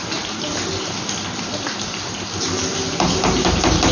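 A pan of rice boiling in spiced water, a steady bubbling and crackling as the water cooks off. About three seconds in, a slotted spoon scrapes and stirs through the rice a few times.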